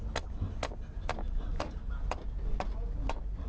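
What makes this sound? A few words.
hammer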